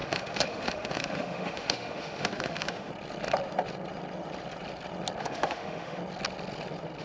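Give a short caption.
Mountain bike being ridden along a trail and over a wooden plank boardwalk: a steady rolling rumble of the tyres, with frequent sharp clicks and knocks as the bike rattles over the boards.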